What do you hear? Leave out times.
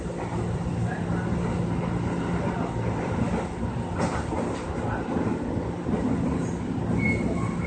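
Electric commuter train running, heard from inside the carriage: a steady rumble of wheels on rail under a low hum.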